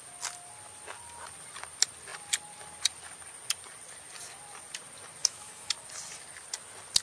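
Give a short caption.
Close-up eating sounds.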